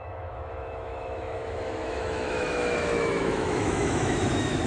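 Jet aircraft flying past, its engine noise growing louder while the whine of the engines slides down in pitch as it goes by.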